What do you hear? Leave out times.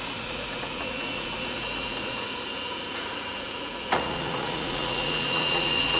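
Samsung Eco Bubble 7 kg washing machine running after repair of its control module, which had left it completely dead.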